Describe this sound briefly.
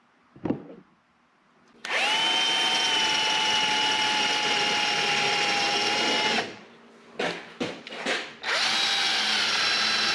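Compact cordless drill boring through 3/16-inch flat steel bar stock with a twist bit.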